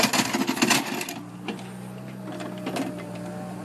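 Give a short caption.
Excavator engine and hydraulics running at a steady drone.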